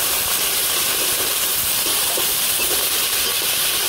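Cut potatoes and drumsticks (moringa pods) frying in hot oil with fried onions in a metal wok: a loud, steady sizzle.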